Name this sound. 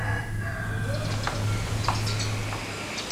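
rooster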